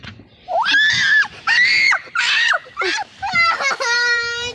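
A child shrieking: three short, very high-pitched screams in quick succession, followed by a long held, wavering wail.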